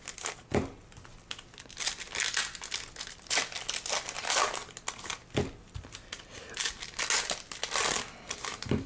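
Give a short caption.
Foil trading-card pack wrappers crinkling and tearing open by hand, with cards slid out and handled. Irregular crackles throughout, with a few sharper taps.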